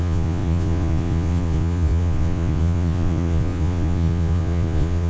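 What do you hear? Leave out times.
Combine harvester running at full throttle with its threshing units and header engaged: a steady, even engine drone under threshing load.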